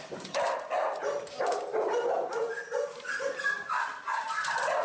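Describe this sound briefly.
Shelter dogs barking and yipping in the kennels, many calls overlapping in a constant din with no pause.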